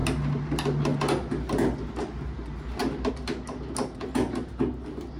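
Washing machine's plastic front panel clicking and knocking as it is pulled and worked loose by hand: a string of irregular short clicks and taps, a few of them sharper knocks.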